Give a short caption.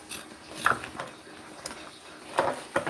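Excess upholstery covering being cut off the edge of an armrest.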